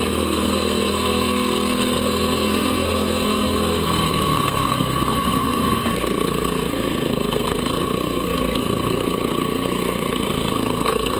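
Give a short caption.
Go-kart engine running at speed, heard onboard.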